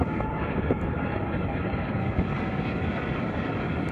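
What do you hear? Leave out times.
Boeing 777 jet engines at take-off power as the airliner climbs out overhead: a loud rumble with an engine whine that slowly falls in pitch as it passes.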